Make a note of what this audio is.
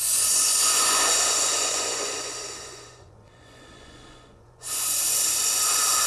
Sound effects > Animals
A snake snoring.